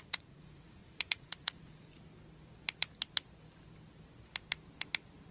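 Rubber keypad buttons of a Baofeng BF-F8HP handheld radio being pressed as the menus are stepped through: sharp clicks in quick clusters of two to four, about fifteen in all.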